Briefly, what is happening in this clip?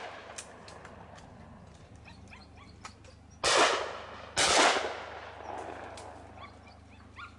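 Shotguns firing at clay targets: many shots at irregular intervals, some in quick pairs and runs, some nearer and louder and some fainter, each with a short echo.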